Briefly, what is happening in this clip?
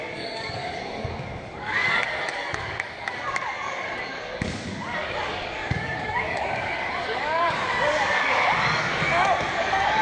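Voices shouting and calling in a large, echoing gym, with the thumps of a volleyball being struck and bouncing on the hardwood court several times.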